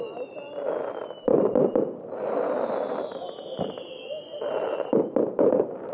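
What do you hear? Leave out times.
Fireworks display.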